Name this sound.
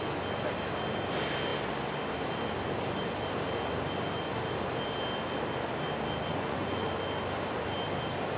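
factory machinery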